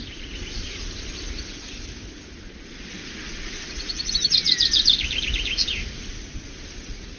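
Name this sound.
songbird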